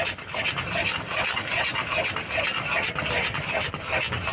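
Metal spatula scraping and stirring thick cooked jaggery syrup around a metal kadai in repeated, irregular strokes. The syrup has just come off the heat and is being stirred to cool it a little.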